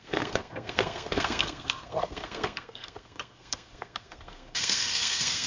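Rapid sharp clicks and taps of live crabs' shells and legs against a stainless steel sink and each other as they are handled. About four seconds in, the kitchen faucet is turned on and water runs steadily into the metal sink.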